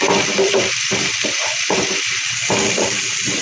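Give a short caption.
Chopped onions, green chillies and curry leaves sizzling in oil in a frying pan, stirred with a spatula that scrapes and taps against the pan at an irregular pace. The onions are being sautéed until they turn brown.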